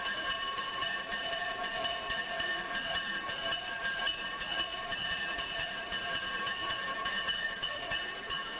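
Steady rain, with several steady high tones held unchanged together like a sustained chord.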